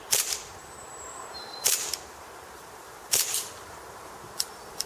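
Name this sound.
airsoft pistol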